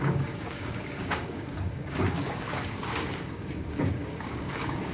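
Hot direct-black dye liquor sloshing and splashing in a steel vat as cotton fabric is turned with a wooden stick, with a surge about once a second over a steady hiss. The fabric is being stirred at intervals in the near-boiling bath so the colour fixes evenly.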